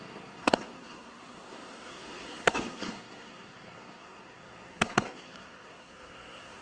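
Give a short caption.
A Magnus Flip Out 14-shot consumer fireworks cake firing.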